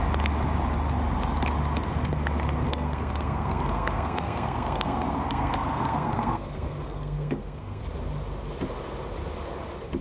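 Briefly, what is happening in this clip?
Wind buffeting the microphone as a thunderstorm moves in, a steady low rumble.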